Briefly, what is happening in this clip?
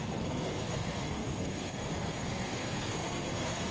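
Parked ATR 72's Pratt & Whitney PW127 turboprop engine running steadily on the stand: a constant rushing noise with a thin high whine on top.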